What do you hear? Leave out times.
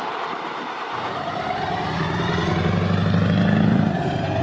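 Scania T530 V8 truck with an open exhaust, driving past under power.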